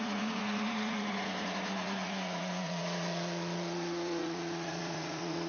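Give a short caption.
Diesel pickup truck's engine running flat out as it pulls a weight-transfer sled.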